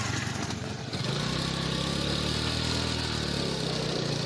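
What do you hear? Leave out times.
Small scooter engine revving hard and easing off, with a hiss of the rear tyre skidding on loose dirt.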